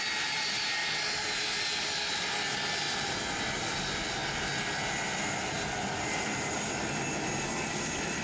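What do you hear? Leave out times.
Boeing C-32A (757-200) twin Pratt & Whitney PW2040 turbofans running loud with a high jet whine.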